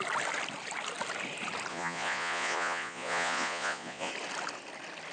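Small waves lapping up a sandy shore and draining back, a rippling wash full of small crackles that rises and falls in swells.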